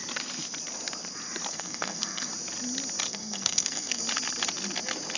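Insects, crickets by the sound, trilling steadily and high-pitched in the background, with scattered faint clicks and rustles throughout.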